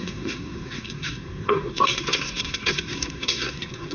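Light metallic clinks and clicks, several of them, the sharpest a little under two seconds in: metal cable plugs and loose metal wing screws knocking together and against the wooden bench as they are handled.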